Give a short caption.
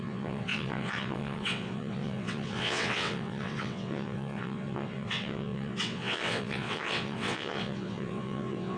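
Watermelon being bitten and chewed close to the mouth: several short juicy bites and slurps, with sharp wet mouth clicks between them, over a steady low electrical hum.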